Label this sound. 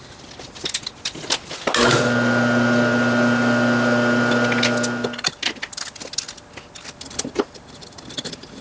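electric motor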